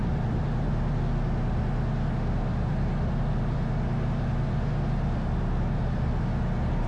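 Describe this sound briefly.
Faluwa boat's engine running steadily under way, a constant low drone with an even hiss above it.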